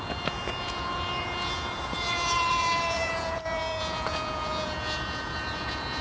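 Brushless electric motor of a radio-controlled delta-wing model plane whining in flight overhead, its pitch falling slowly as it passes, loudest about two and a half seconds in. Wind noise on the microphone underneath.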